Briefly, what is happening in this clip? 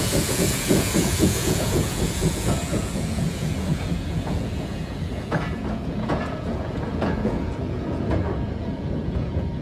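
Small saddle-tank steam locomotive pulling away and passing close.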